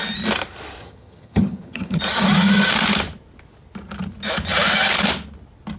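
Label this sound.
cordless drill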